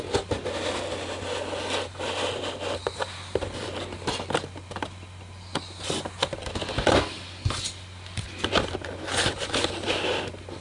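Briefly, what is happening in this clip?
Cardboard box and plastic packaging handled during the unboxing of a vinyl Funko Pop figure.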